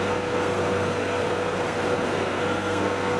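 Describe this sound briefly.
Plastic bag-making machines running with a steady mechanical din.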